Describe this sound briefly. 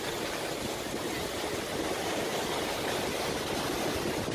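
Storm surf breaking over a harbour breakwater and surging across the waterfront: a steady rush of crashing water.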